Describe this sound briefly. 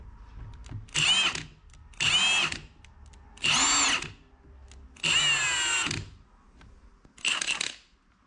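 Milwaukee M18 FUEL 1/2-inch high-torque impact wrench run with no load in several short trigger pulls, its motor whining up and falling away in pitch each time.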